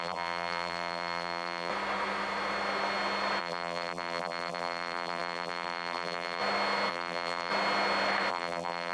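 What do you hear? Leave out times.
Steady rushing noise with a steady hum, slowly growing louder, broken by a few small clicks.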